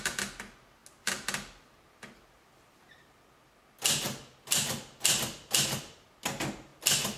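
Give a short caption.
Alpina manual typewriter being typed on: sharp clacks of the keys striking.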